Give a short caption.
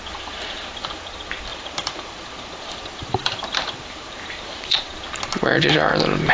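Computer mouse clicking as windows are switched.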